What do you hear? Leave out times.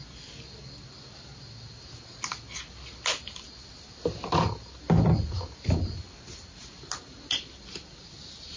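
Plastic skincare bottles and a tube handled and set down on a table: scattered light clicks and knocks.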